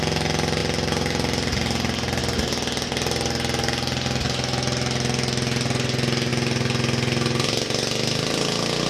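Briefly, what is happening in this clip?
A lawn tractor's 10-horsepower Tecumseh single-cylinder flathead engine running steadily.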